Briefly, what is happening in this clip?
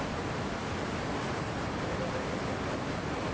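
Steady rushing of muddy flash-flood water running across a highway, an even, unbroken roar of fast shallow flow.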